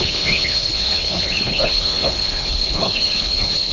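Insects singing in a steady, high continuous drone, with faint short chirps over it.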